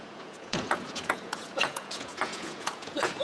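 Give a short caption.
A table tennis rally.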